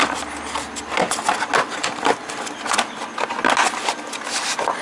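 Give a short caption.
Irregular plastic clicks and knocks, a dozen or more, as the cover of a VW Mk4's waterfall tray (the cowl tray under the windshield) is closed and pressed shut over the relays tucked inside.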